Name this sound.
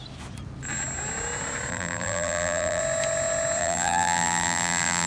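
electric motor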